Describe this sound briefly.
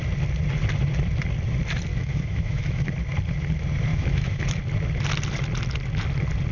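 Steady loud rush of water spray and wind on an action camera riding among water-skiers being towed at speed.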